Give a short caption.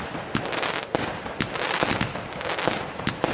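Mastermind consumer firework compound firing.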